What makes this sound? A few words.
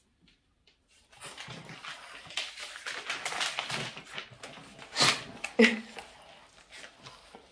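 paper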